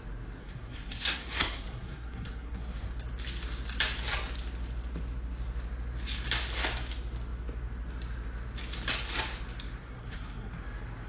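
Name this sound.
card pack wrapper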